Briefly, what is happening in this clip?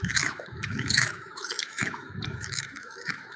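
A person biting and chewing a chunk of white freezer frost: a crisp crunch with each bite, many crunches in quick, uneven succession.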